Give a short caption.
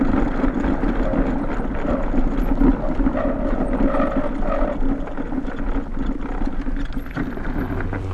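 Motor scooter running at a steady cruising speed, with wind noise on the microphone.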